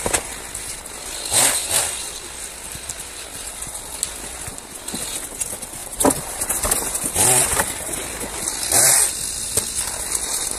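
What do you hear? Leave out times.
Irregular crunching and rustling with a few sharp cracks.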